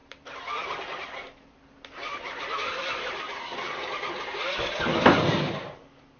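Electric drive motors of a homemade cardboard remote-control truck whirring in bursts that stop and start. A loud low thump comes about five seconds in.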